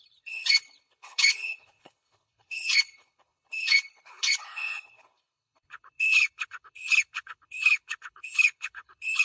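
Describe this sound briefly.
Grey francolin calling.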